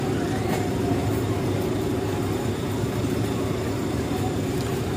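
A steady low background rumble with a few faint clicks.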